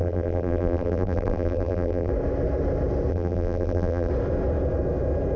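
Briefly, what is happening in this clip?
Electric bike motor whining steadily while riding, its pitch drifting slowly upward, over heavy wind rumble on the microphone.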